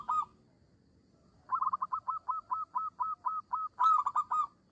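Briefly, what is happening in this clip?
Zebra dove (perkutut) cooing.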